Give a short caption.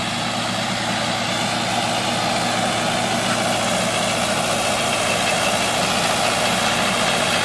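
Swaraj tractor's diesel engine idling, with two short rises in revs.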